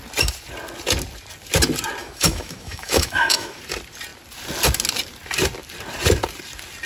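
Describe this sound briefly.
Steel shovel digging into soft earth and root-bound soil: irregular scrapes, chops and thuds as the blade is driven in and soil is lifted.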